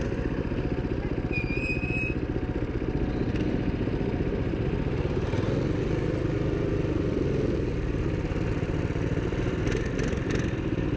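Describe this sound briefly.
Mini bike's small single-cylinder engine running under way on a dirt trail, its pitch rising and falling as the throttle is worked.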